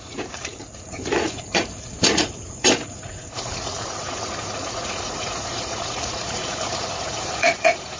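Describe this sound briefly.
A steel spoon and a spatula clinking and scraping against the metal pot of a pressure cooker as spice is tipped in and the potato and pointed gourd curry is stirred, with scattered sharp knocks.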